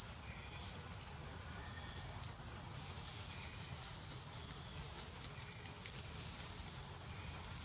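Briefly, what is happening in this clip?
Insects droning in one steady, unbroken high-pitched tone, over a low steady rumble.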